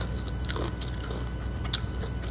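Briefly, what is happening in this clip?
A metal spoon and fork clinking and scraping against a ceramic bowl of instant noodle soup. Close-miked mukbang eating sounds of slurping and chewing come between the clicks, which are short and irregular.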